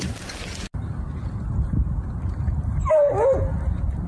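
Noisy rush of a hailstorm for about the first second, then it stops. A low rumble follows, with one short, wavering whine from a dog a little after three seconds.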